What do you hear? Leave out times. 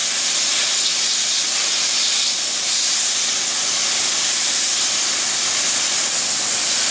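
Densin high-pressure washer's water jet spraying hard onto steel grating: a loud, steady hiss.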